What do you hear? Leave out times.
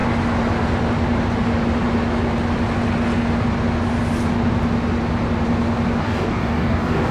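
Traffic and wind noise on the open top deck of a moving sightseeing bus, with the bus's steady engine hum underneath.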